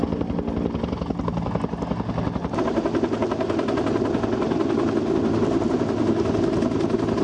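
AH-1S Cobra attack helicopter flying low overhead, its two-blade main rotor beating in a rapid, even rhythm over the turbine. The sound grows louder about two and a half seconds in as it passes closest.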